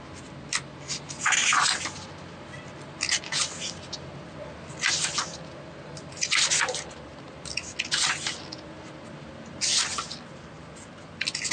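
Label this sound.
page turning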